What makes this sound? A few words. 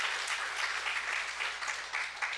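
audience applause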